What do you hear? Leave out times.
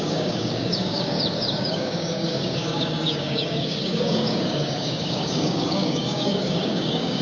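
Many caged canaries chirping and singing at once: quick, high chirps and trills overlapping, over a steady low background hum.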